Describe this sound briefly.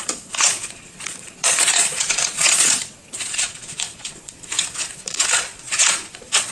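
A metal fork clicking and scraping against chicken pieces and the parchment-lined air fryer basket as the pieces are turned over, in irregular clusters of taps.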